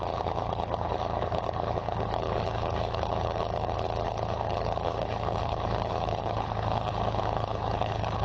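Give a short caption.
The diesel engine of a 1967 International Harvester IHC 423 tractor running steadily under way.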